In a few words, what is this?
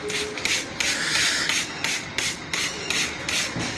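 spray bottle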